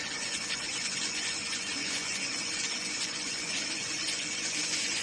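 Electric pallet stacker's hydraulic pump motor running steadily: an even hum under a strong hiss.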